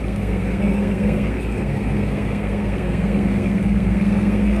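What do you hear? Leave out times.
Massey Ferguson 4707 tractor's diesel engine running under load while its front-mounted Baumalight CP572 brush cutter spins and chews through brush, giving a steady drone.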